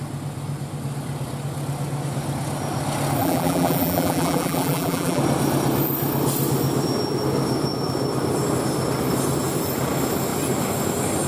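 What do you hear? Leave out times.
Diesel locomotive hauling a freight train past, engine running and wheels rolling on the rails with thin high squeals.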